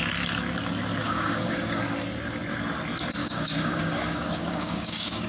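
A steady, engine-like low drone in the background, with three short, sharp high-pitched chirps a little past halfway and a thin high squeal near the end.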